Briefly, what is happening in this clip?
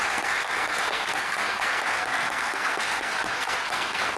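Audience applauding.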